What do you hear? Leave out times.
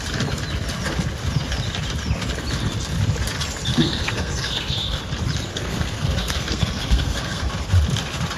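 Zwartbles ewes and a small dog munching sheep feed from a metal trough: a stream of small crunches and clicks, with a few dull knocks and some short high chirps.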